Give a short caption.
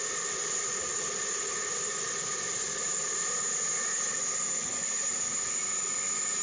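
A blowtorch hissing steadily as it heats the hot bulb of a 1949 Bolinder-Munktell BM20's hot-bulb engine before starting. The hiss carries a few steady whistling tones.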